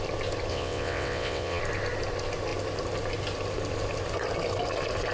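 Mutton and cauliflower curry simmering faintly in an open pressure cooker, a soft even bubbling with a low steady hum underneath. A few faint clicks come in near the end.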